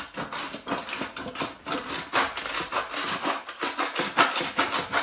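Cheese being grated by hand on a metal grater: quick repeated crisp scraping strokes, several a second, which stop suddenly.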